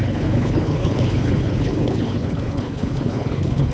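Motorcycle engine running at a steady cruise while being ridden, a continuous low drone with rapid firing pulses.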